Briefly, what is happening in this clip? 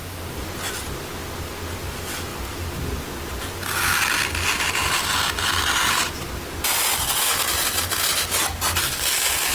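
A pencil scratching around the edge of a wooden lid as it traces a circle into green floral foam.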